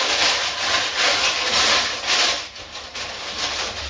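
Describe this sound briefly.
Baking paper rustling and crinkling, first in patches as it is cut from the roll with scissors.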